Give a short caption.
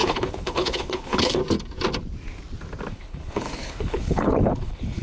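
Wind buffeting the camera microphone in loud, uneven gusts.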